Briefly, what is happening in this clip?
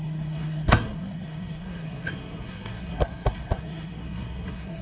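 Boat engine running steadily at idle, a constant low hum, with several sharp knocks and clicks on deck.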